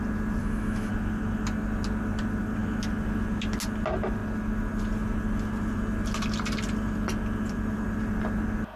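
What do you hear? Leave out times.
Steady machine hum with a low drone, under a handful of sharp clicks and knocks of bottles and caps being handled as chili oil and sauce are added to the dish.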